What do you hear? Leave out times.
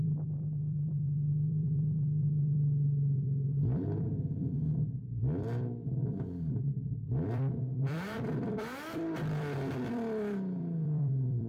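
Nissan 350Z's 3.5-litre V6 running through a cheap no-name eBay exhaust with aftermarket headers.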